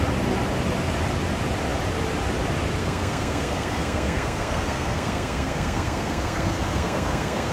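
Steady rush of the HSBC Rain Vortex, a 40-metre indoor waterfall pouring from the roof down into its basin.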